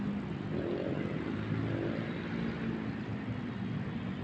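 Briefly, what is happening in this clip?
Steady rumble of city road traffic, with a low, even drone of vehicle engines and tyres.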